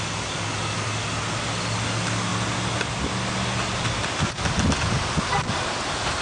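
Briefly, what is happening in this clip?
Steady outdoor hiss.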